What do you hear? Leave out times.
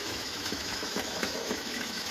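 HO-scale model steam locomotive (Trix 040D) running on the layout's track: a steady whirring rumble from its motor and wheels, with irregular clicks as it crosses rail joints and points.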